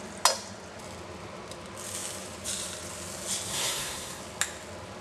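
Hot oil sizzling in a frying pan, with a sharp click of metal tongs about half a second in and another click near the end.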